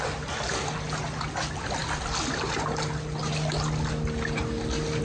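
Small waves lapping and trickling against the rock at the waterline, in many small splashes, over a steady low hum from a distant motor.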